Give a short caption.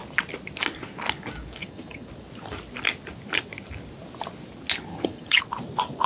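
Close-miked chewing and crunching of chocolate cake and Ferrero Rocher chocolates: a steady run of small crisp clicks.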